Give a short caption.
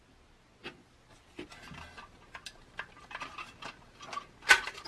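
A screwdriver and pliers prying and bending the metal tabs of a rusty pressed-steel toy dump truck: metal scraping and rasping with sharp clicks and taps. The sound comes in spells.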